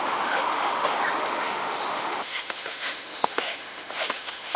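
Small birds chirping in short, arching calls over a steady outdoor hiss that drops away suddenly about two seconds in. After that, sharp clicking footsteps on stone steps sound among the chirps.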